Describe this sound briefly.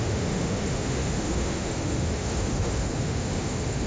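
Heavy Pacific surf breaking over coastal rocks and churning into foam, a steady rushing wash of water noise.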